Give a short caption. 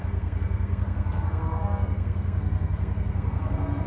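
A small vehicle's engine running steadily.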